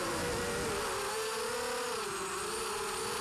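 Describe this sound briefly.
Four 2204 brushless motors spinning 5x4.5 props on a quadcopter, heard from the craft's onboard camera.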